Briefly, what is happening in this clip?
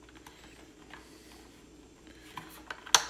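Metal wire hanging hook being swung against the hard plastic housing of a Milwaukee M18 RADIUS site light: a few sharp clicks and knocks.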